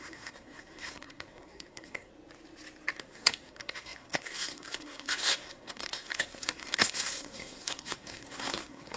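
Plastic blister packaging of a Shopkins basket toy crinkling, clicking and tearing as it is pried open by hand, sparse at first and louder and busier from about three seconds in.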